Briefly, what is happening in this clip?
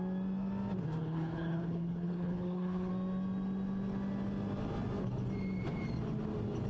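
Ford Fiesta R5+ rally car's turbocharged 1.6-litre four-cylinder engine heard from inside the cabin, running hard at high revs.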